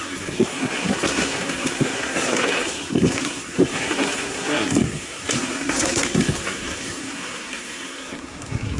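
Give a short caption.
Downhill mountain bike rolling fast down a packed-dirt trail: steady tyre rumble with wind on the microphone, and frequent sharp knocks and rattles as the bike goes over bumps.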